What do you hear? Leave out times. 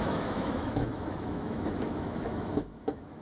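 Furnace air-handler blower running with a steady rush of air.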